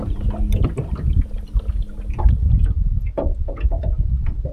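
Wind buffeting the microphone and water lapping against a jon boat's hull, with scattered small knocks and taps.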